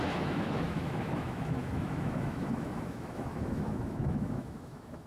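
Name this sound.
thunder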